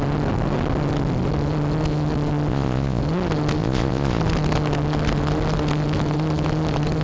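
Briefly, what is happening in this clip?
Quadcopter motors and propellers humming steadily, heard from the onboard camera, the pitch wavering up and down as the throttle is worked.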